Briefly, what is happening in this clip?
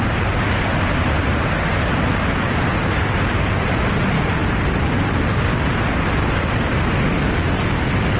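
Steady drone of a homebuilt light aircraft's engine and propeller in cruise flight, heard from the aircraft itself under heavy wind noise on the camera's microphone.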